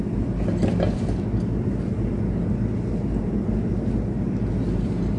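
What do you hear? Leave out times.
Steady low background rumble.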